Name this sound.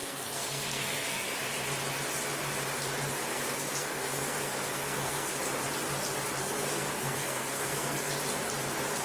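shower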